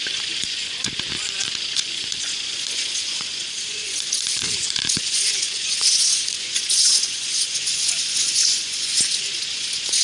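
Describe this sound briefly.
Outdoor field ambience: faint distant voices over a steady hiss.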